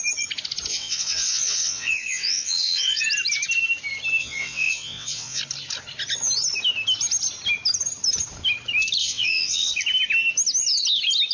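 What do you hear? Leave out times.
Caged sikatan rimba dada coklat (jungle flycatcher) singing a loud, rapid, varied string of high chirps and trills.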